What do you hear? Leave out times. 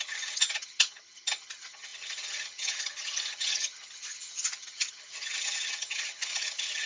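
Sandpaper wrapped around a steel rod rubbing back and forth inside the rusty bore of a cast-iron Allis-Chalmers wheel eccentric body held in a vise, a scratchy rasp that swells and fades with each stroke as the rust is scoured out.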